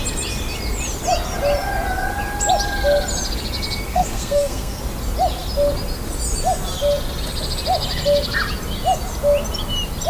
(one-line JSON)
{"title": "Warbleton, UK - Cuckoo Calling", "date": "2017-05-25 06:45:00", "description": "Early morning Cuckoo calling. Recorded on Tascam DR-05 internal microphones with wind muff.", "latitude": "50.95", "longitude": "0.31", "altitude": "109", "timezone": "Europe/London"}